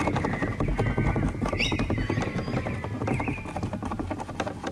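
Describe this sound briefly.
Steel palette knife scraping and tapping thick oil paint onto a canvas board, in short strokes.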